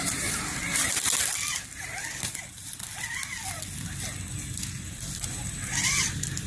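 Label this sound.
leaf litter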